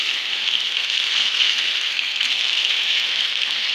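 Heavy rain falling on a moving car's windscreen and body, heard from inside the car: a steady hiss with scattered faint ticks of single drops.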